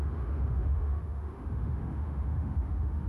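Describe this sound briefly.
Steady low rumble of a motor vehicle driving on the road.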